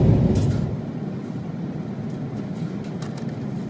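Steady airliner cabin noise, a low engine drone with air hiss. It drops over the first second to a quieter, even level.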